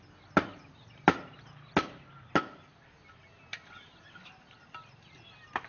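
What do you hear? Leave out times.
Billhook chopping a stick of firewood.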